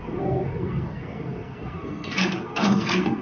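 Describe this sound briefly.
A dozen or more short, sharp clicks in irregular clusters from triggering image captures on the ICG angiography fundus camera, taken in quick succession as the dye fills the retinal and choroidal vessels.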